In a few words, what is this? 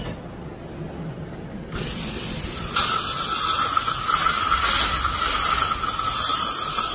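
dental drill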